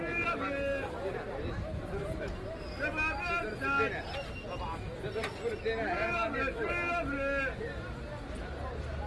Bab El Jazira, Tunis, Tunesien - tunis, friday market at mosquee sidi el bechir
At the crowded open air friday street market. The sound of a strawberry fruit trader calling out. Overall the sound of people walking around, talking and shopping plus the traffic noise.
international city scapes - social ambiences and topographic field recordings
Tunis, Tunisia, 5 May